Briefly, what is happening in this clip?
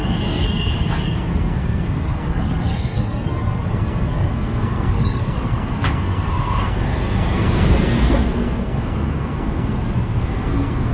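City street traffic: vehicles passing over a steady low rumble.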